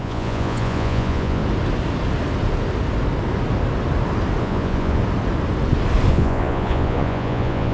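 Steady rushing noise of wind on the microphone and water outdoors, with a faint low hum underneath.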